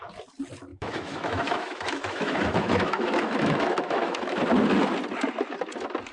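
Wading and pushing through shallow marsh water and dry grass: a dense, continuous splashing and rustling, full of small crackles, that starts suddenly about a second in.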